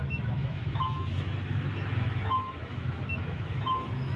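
Woven plastic sack rustling and crinkling as it is handled, over a steady low engine hum, with short sharp beeps about once a second.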